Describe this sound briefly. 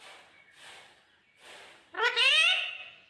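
Rose-ringed parakeet vocalising.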